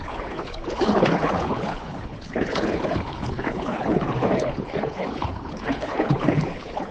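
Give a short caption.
A stand-up paddle's blade splashing into seawater stroke after stroke, with water lapping against the paddleboard's hull.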